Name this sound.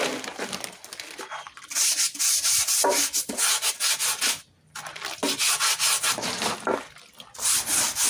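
rubbing cement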